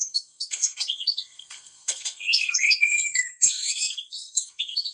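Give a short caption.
Eurasian blackbirds and other small songbirds singing and chirping in quick, overlapping twittering phrases, with only brief pauses.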